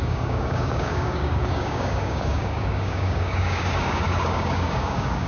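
Helicopter flying overhead: a steady low rumble.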